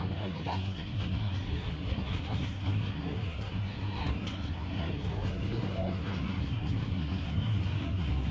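Small tourist train in motion, heard from on board: a loud, steady low rumble, with faint passenger voices in the background.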